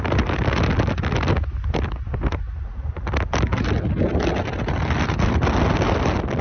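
Wind buffeting a camera microphone on a road bike at speed, heard as a loud, ragged rumble with irregular crackles and knocks.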